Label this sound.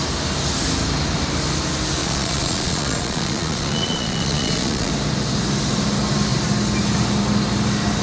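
road roller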